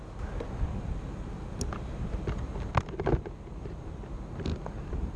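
Wind buffeting a head-mounted camera's microphone as a steady low rumble, with a few sharp clicks and knocks of rope and rigging hardware being handled, the loudest about two thirds of the way in.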